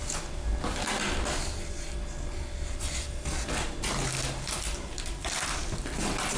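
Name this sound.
plastic wrapping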